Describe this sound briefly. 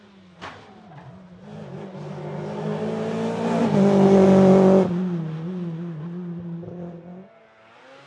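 Two rally cars passing at speed one after the other.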